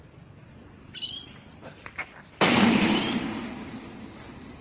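A short bird chirp about a second in, then a couple of sharp knocks. Past halfway comes a sudden loud crash as a cricket ball strikes the practice net close by, rattling and fading over a second or so.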